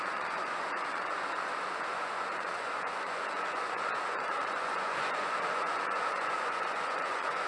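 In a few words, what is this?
rain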